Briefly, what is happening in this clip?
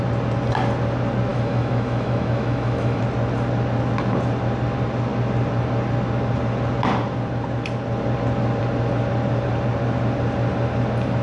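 Window air conditioner running with a steady hum. A few sharp clinks of a metal spoon against a plastic food container break through it.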